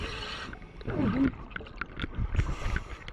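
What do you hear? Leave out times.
Scuba diver breathing through a regulator, heard underwater through a GoPro housing.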